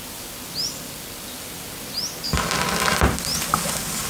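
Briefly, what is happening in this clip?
Needle drop on a vinyl record.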